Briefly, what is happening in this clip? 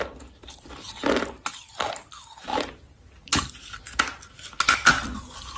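Close-up mouth sounds of someone eating baked clay rolls.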